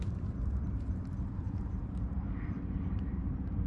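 Dry leaf litter crackling in scattered sharp clicks as the forest floor is handled and stepped on, over a steady low rumble.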